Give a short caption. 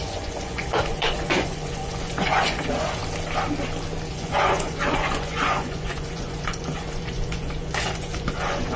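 Thick blended tomato and pepper sauce bubbling in a pot on the stove, with scattered soft pops and a few sharper clicks over a steady low hum.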